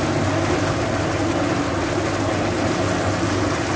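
Spinach simmering uncovered in a pan on full flame: the water it has released bubbles and sizzles with a steady noise.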